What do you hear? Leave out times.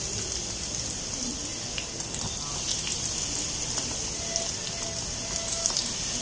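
Breadcrumb-coated stuffed pasta deep-frying in hot oil in an iron kadai.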